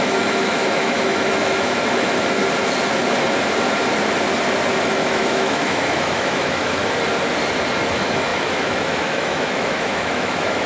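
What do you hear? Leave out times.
Steady machinery drone of a running HDPE pipe extrusion line, with several steady hum tones under the noise.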